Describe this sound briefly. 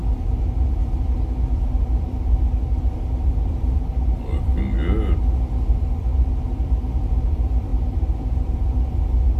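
Towboat's diesel engines running steadily, heard from the pilothouse as a low rumble with a steady hum.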